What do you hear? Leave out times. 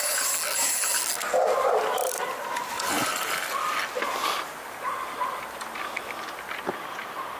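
Spinning reel being cranked to wind in line on a hooked fish, a small pike.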